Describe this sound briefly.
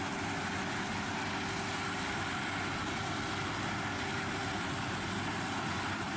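Rice combine harvester (WD102) running steadily while it cuts and threshes ripe rice: a continuous engine and machinery drone with a steady hum, rising a little in loudness as it comes closer.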